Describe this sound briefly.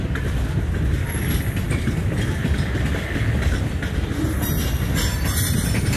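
Freight train cars rolling past at steady speed: a continuous rumble of steel wheels on rail, with a few brief high wheel squeals.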